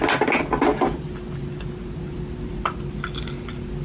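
Taps and clicks of makeup products and a brush being handled: a quick cluster of several sharp clicks in the first second, then a few fainter ticks.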